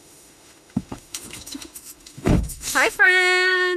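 Keys jangling and a dull thump inside a car, then near the end a woman's voice holding one long, steady note, like a sung "oooh".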